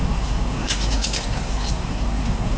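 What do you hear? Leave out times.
Edge of a small 3D-printed plastic part being rubbed down with an abrasive in fast, short scraping strokes, taking the shine off the gluing surfaces and removing the print tabs.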